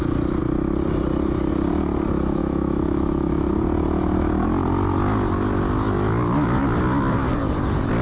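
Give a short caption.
Off-road dirt bike engine running hard, its pitch rising and falling as the throttle is worked, with occasional knocks and clatter.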